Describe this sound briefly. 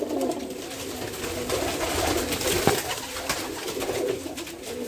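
Domestic pigeons cooing continuously, a low rolling coo.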